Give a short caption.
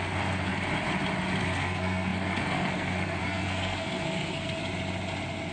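Kubota DC-70 Plus rice combine harvester running steadily, its diesel engine giving a low, even hum.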